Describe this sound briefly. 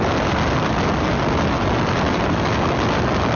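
Snowmobile riding along a trail, its engine under heavy wind rush on the microphone.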